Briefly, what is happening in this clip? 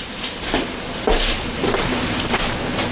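Door knocks and handling thumps from walking through a house.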